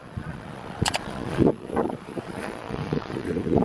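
Wind buffeting a handheld camera's microphone outdoors, a rough low rumble, with two sharp clicks about a second in.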